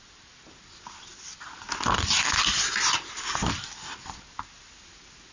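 A picture-book page being turned by hand: paper rustling and crinkling for about three seconds, loudest in the middle, followed by a couple of small clicks.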